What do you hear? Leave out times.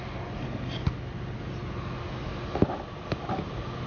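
Hard plastic engine-bay cover panel being handled and lined up onto its mounting holes, giving a few short sharp plastic clicks and knocks over a steady background hum.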